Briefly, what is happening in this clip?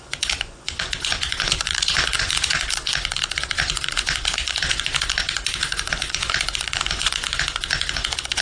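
Fast touch-typing on a YC66 keyboard with lubed Cotton Candy light tactile switches and Artifact Noir keycaps: a rapid stream of keystrokes at about 114 words a minute.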